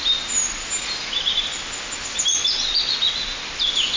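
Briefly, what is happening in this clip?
Small birds chirping, many quick high calls one after another, over a steady faint background noise.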